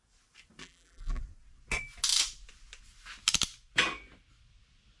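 Handling noise: a low bump about a second in, then several sharp metallic clicks and clacks over the next three seconds as the camera is picked up and moved.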